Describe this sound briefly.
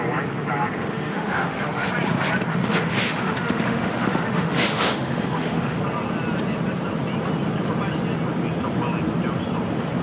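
Steady road and engine noise inside a moving car's cabin at highway speed.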